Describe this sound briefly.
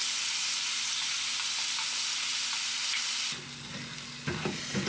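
Pork and onion sizzling steadily in a frying pan.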